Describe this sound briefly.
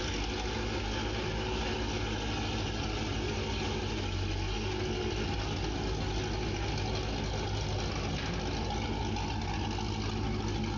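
Cammed supercharged 6.2-litre LT4 V8 of a C7 Corvette Z06 running at a steady idle as the car creeps out at walking pace.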